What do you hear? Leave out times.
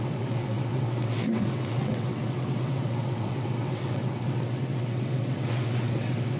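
Electric pottery wheel motor humming steadily.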